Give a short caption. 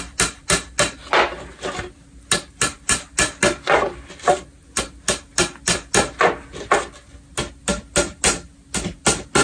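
Hammer tapping wooden dowels into the holes of particleboard furniture panels.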